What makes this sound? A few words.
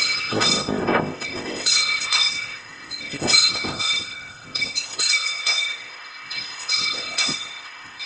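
crossing bell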